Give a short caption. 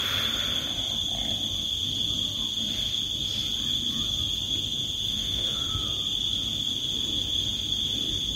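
Insects trilling in one steady, high, unbroken tone.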